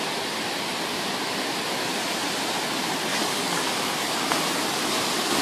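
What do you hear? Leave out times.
Swollen river rushing over rocky rapids, a steady sound of white water running high after rain.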